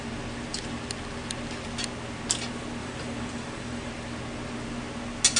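Eating at a table: scattered soft clicks of a fork against a bowl and chewing sounds, with a quick cluster of clicks near the end, over a steady low hum.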